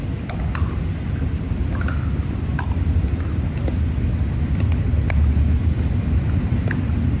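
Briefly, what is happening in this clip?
Pickleball paddles hitting a plastic ball.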